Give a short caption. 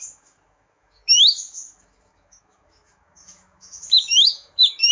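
Lesser green leafbird (cucak ijo mini) calling.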